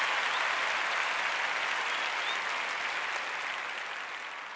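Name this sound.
crowd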